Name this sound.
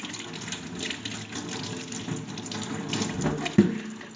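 water tap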